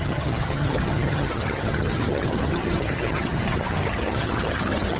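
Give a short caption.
Fast-flowing river water rushing steadily, an even full-range rush of current.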